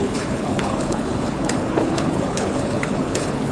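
Hotteok frying in oil on a flat griddle: a steady sizzle with scattered sharp crackles.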